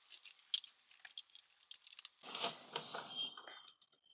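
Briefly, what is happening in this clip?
Handling noise from a plastic mug fitted with nails and wires: scattered light clicks and crackles.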